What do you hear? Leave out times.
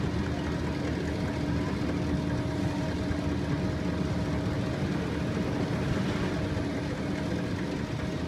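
Four-row biscuit sandwiching machine running steadily: continuous mechanical clatter from its conveyors and feed mechanism over a faint steady hum.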